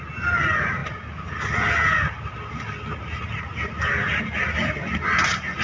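A crow cawing, several separate caws spread over a few seconds.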